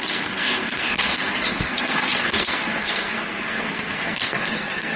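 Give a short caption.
A knife blade slitting packing tape on a cardboard mailer, with rustling cardboard and crinkling of the comic's plastic bag as it is handled, in scattered clicks and short crackly rustles.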